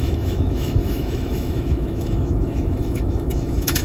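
Steady low rumble of vehicle noise heard inside a car, with a few faint clicks from the rattan bag being handled.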